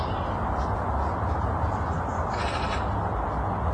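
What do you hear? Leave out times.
Outdoor garden ambience.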